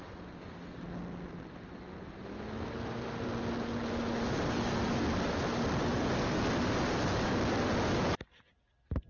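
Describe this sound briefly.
E-flite Apprentice RC trainer plane in flight, heard through its onboard camera's microphone: loud rushing wind over the airframe with the electric motor and propeller droning underneath.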